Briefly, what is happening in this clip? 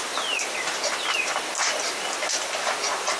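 Lock pick scraping and clicking against the pins inside the six-pin core of a Master Lock ProSeries padlock.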